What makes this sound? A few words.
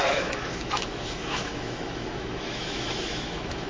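spray foam can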